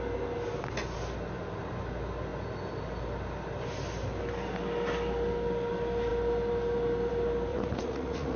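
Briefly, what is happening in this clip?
Toilet in an M7 railcar restroom flushing.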